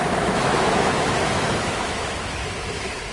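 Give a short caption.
Small sea waves breaking and washing up a beach.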